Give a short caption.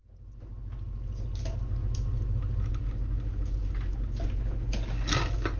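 Freshly caught octopuses being handled in a stainless steel kitchen sink: irregular wet knocks and clatter against the metal.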